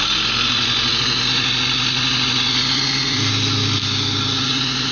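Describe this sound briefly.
Ursus 914 tractor's diesel engine running as it pulls a slurry tanker.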